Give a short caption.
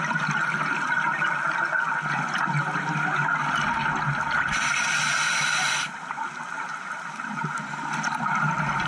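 Underwater scuba breathing through a demand regulator.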